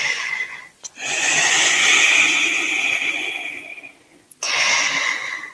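A woman breathing slowly and deeply: a short breath, then a long breath of about three seconds, then another short breath near the end.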